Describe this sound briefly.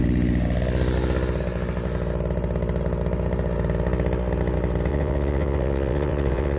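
Partner 351 two-stroke chainsaw idling steadily.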